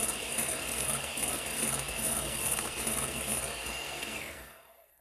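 Electric hand mixer running steadily, its beaters whipping egg whites into French meringue in a glass bowl while sugar is added gradually. About four seconds in it is switched off: its whine drops in pitch and the sound dies away.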